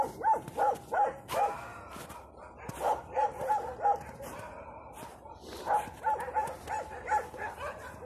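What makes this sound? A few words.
dog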